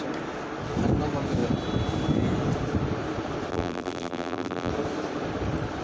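Busy market hubbub: overlapping indistinct voices over a steady low rumble.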